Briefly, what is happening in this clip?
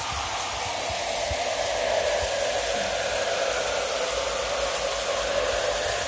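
Kwazar Orion hand-pump foam sprayer hissing steadily as it sprays thick foam out through its black foam filter nozzle.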